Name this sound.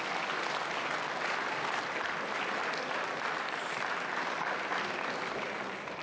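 applause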